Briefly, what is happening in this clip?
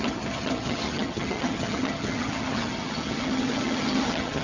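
A 55-ton Amada Coma 567 CNC turret punch press cycling, its ram striking again and again in sharp metallic knocks, often in quick runs. A steady machine hum runs underneath and drops out now and then.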